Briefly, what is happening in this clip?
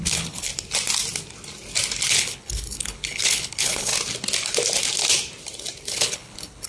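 A thin plastic packing sheet crinkling and rustling in short irregular bursts as a silicone spatula and a hand press and spread a mince filling across the layer lying on it.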